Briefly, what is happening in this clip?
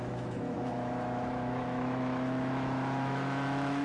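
SAAB 900 race car's turbocharged four-cylinder engine pulling hard, heard from inside the cabin.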